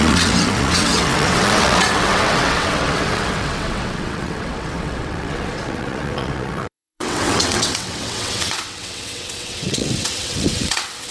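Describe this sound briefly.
Metal spatula clanking and scraping against a steel wok as chicken soup is stirred, with swells of hissing from the steaming, boiling wok.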